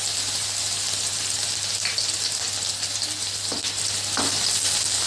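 Chopped onion sizzling in hot oil in an iron kadhai, with a spatula scraping and clicking against the pan a few times from about one and a half seconds in as the onion is stirred.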